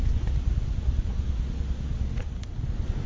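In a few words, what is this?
wind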